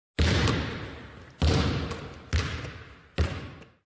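A basketball bouncing on a hard court four times, about a second apart, each bounce followed by a short echo.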